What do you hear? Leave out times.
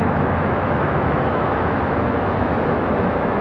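Boeing 767-300 freighter's twin General Electric CF6 turbofans at takeoff thrust as it lifts off and climbs away.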